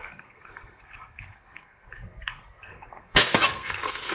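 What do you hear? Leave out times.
Feral pigs feeding close by: a steady run of wet, irregular chewing, crunching and smacking as they root at the ground.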